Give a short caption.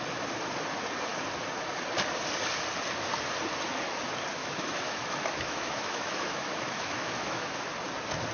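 Steady rushing of water over a shallow river rapid.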